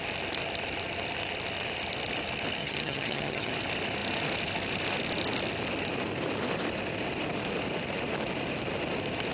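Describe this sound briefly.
A vehicle engine running steadily while on the move, with road and wind noise.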